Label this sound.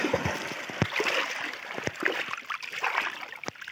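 splashing water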